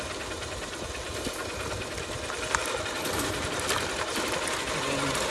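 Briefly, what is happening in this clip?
Motorcycle engine running steadily while riding, with road noise and a few faint ticks.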